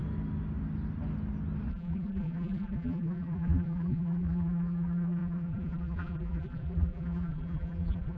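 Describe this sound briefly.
Norfolk Southern diesel locomotives running light across a steel truss bridge.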